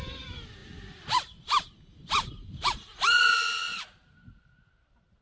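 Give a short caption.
Brushless motors of a 5-inch FPV racing quadcopter (iFlight Nazgul) whining steadily at idle.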